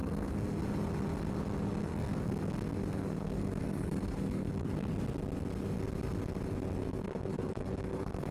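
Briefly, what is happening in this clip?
Suzuki SV650's V-twin engine running at highway speed under heavy wind rush on the microphone.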